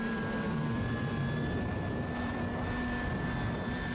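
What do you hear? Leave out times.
Snowmobile engine running at speed over a rushing noise of wind and snow.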